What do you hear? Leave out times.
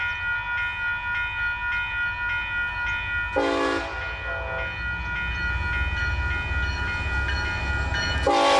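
Grade-crossing warning bell ringing steadily while an approaching diesel freight locomotive sounds its horn for the crossing in the standard pattern: long, long, short, long. The low rumble of the locomotives' engines and wheels builds under the last blast as the train reaches the crossing.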